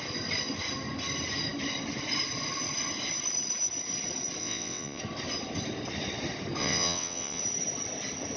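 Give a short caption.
Two coupled ScotRail Class 334 electric multiple units pulling away and running past, a steady rumble of wheels on rail.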